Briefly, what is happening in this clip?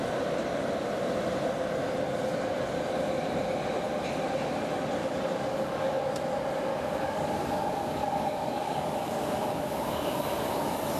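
Warsaw metro train running through the tunnel as heard from inside a car, the rumble of its wheels under an electric traction motor whine that rises slowly in pitch as the train picks up speed out of a station.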